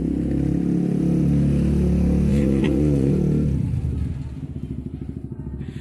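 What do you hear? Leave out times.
Motorcycle engine running loud as it passes close.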